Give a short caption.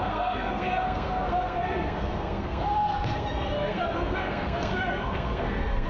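Match ambience at a live soccer game.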